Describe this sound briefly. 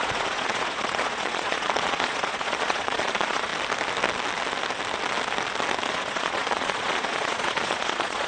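Steady rain, a dense spatter of drops falling on a camping tarp without letting up.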